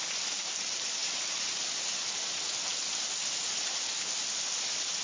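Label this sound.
rain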